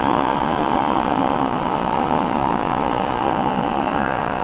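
Warsaw Metro train running with a steady rumble.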